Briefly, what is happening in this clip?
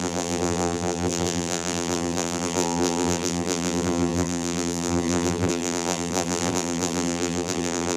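Express passenger train running at speed, heard from inside a carriage: steady rumble and rush with wheels clattering over the rails. A few short tones sound at intervals.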